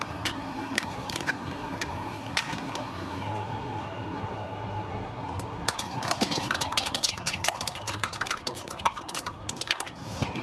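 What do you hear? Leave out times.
Kitchen work with steel bowls: a steady machine hum under scattered sharp clicks and taps.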